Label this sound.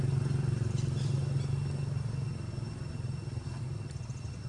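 vehicle engine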